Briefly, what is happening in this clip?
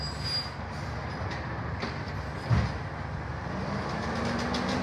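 Distant Peterbilt automated side-loader garbage truck working a residential route.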